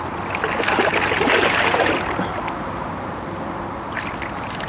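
Water splashing and sloshing as a hooked fish is played at the surface and brought toward a landing net, in irregular splashes that are busiest a half to two seconds in.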